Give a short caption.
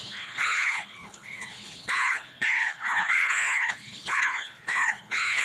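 A flock of house crows cawing, many short harsh calls overlapping in dense runs.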